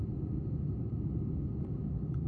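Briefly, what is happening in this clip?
Steady cabin noise of an Airbus A321-231 in its climb-out after takeoff: a loud, even low rumble of its IAE V2500 turbofan engines and the airflow past the fuselage, with faint steady whines above it.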